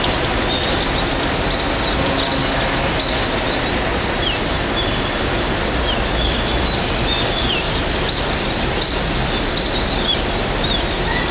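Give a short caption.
Small birds chirping at daybreak: many short, quick, downward-sliding chirps, scattered irregularly over a steady hum of city background noise.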